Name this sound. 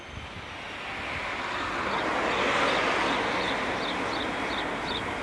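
diesel locomotive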